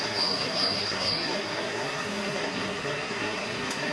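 Steady whirring noise of a fan or ventilation unit running, with a faint high whine coming and going during the first second and a half.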